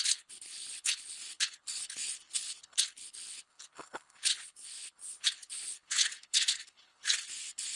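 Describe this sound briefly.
Aerosol spray can of gloss clear coat hissing in short repeated bursts, more than a dozen quick passes over a guitar neck.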